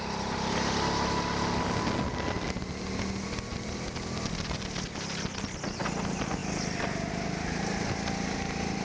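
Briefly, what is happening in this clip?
Go-kart engine running hard as the kart laps the track, heard from the driver's onboard camera. Its note rises and falls as the kart accelerates and slows through the corners.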